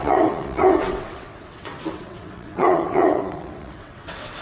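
A dog barking: three quick barks, then two more about two and a half seconds in.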